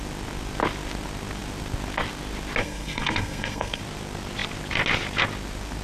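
Sparse short clicks and paper rustles of a cardboard file being opened and its pages turned, over a faint steady hiss.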